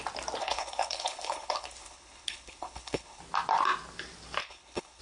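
A person eating close to the microphone: wet chewing and mouth clicks through the first two seconds. It then goes quieter, with a louder short smack about three and a half seconds in.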